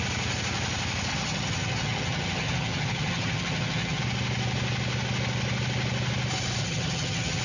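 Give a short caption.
Band sawmill running steadily, its blade sawing lengthwise through a coconut-wood cant over a continuous machine drone.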